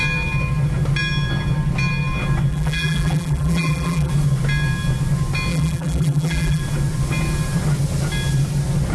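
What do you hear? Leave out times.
Pere Marquette 1225, a Lima 2-8-4 Berkshire steam locomotive, running along the line, heard from its front end with a steady low rumble.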